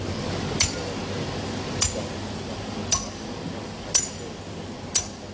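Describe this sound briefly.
Hand sledgehammer striking a row of steel plug-and-feather wedges set in drilled holes in a stone block, driving them in to split the block along the line.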